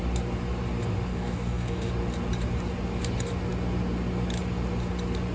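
Transformer-type soldering gun humming steadily while its tip heats a twisted copper wire splice to flow solder into it, with a few faint ticks in the middle.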